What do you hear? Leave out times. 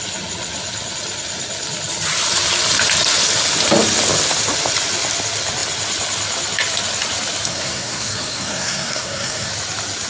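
Batter-coated ridge gourd slices deep-frying in hot oil in a wok: a steady sizzle with scattered crackles and a few sharper cracks.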